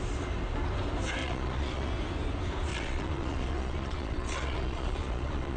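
Steady low rumble of airport terminal background noise, with a short hiss recurring about every second and a half.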